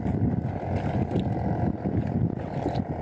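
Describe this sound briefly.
Wind buffeting the microphone on open water: a steady, loud, low rushing rumble that wavers constantly, with faint scattered clicks.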